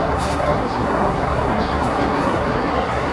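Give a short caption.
Brown kiwi foraging in dry leaf litter.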